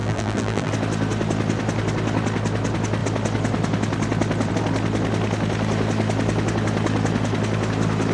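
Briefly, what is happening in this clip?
Bell AH-1 Cobra helicopter running on the ground at flight rotor speed: a steady rotor chop from its two-blade main rotor over a high, thin turbine whine.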